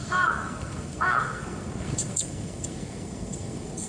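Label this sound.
crow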